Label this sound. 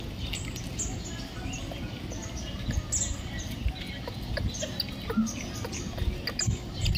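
outdoor ambience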